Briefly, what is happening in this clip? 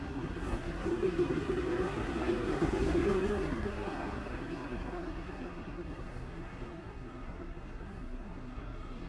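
Street traffic with an articulated electric tram passing close by.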